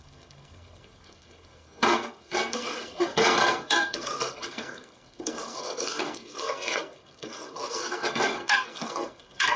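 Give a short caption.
A metal ladle clinks against a metal cooking pot a few times as ghee is scooped out of it into a bowl.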